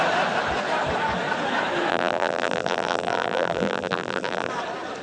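Theatre audience laughing at a punchline, loudest at first and slowly dying down.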